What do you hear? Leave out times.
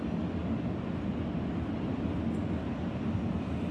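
A steady, even low rumble of room noise with no distinct events.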